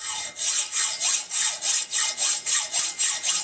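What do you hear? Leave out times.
Hand hacksaw cutting lengthwise down a steel tube held in a vise.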